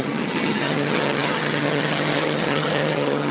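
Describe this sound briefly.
Race car engines running hard on a dirt oval, a continuous loud engine noise from several cars circling the track. The engine note rises and falls as cars come past.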